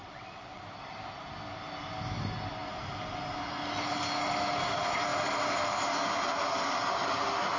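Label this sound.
tram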